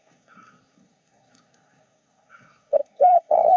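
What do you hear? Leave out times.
Spotted dove decoy cooing.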